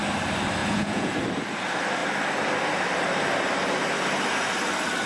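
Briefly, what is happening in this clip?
Class 156 Super Sprinter diesel multiple unit pulling out of the platform.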